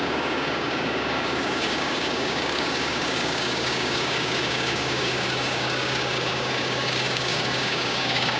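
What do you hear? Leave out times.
TYM 574 tractor's diesel engine running steadily under load, driving a PTO flail mower that whirs as it chews through brush and dead grass.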